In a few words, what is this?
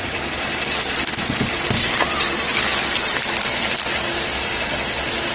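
car tyre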